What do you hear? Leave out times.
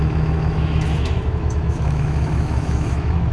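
A hydraulic backhoe's engine runs steadily under throttle.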